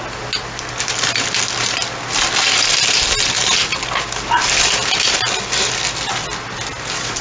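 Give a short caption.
Thin nail-art transfer foil sheets and their plastic packaging being handled, crinkling and rustling irregularly.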